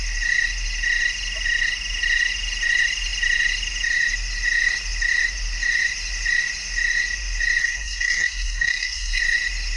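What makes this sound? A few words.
cricket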